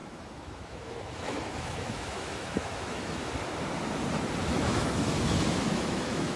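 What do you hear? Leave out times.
Small ocean waves breaking and washing up onto a sandy beach.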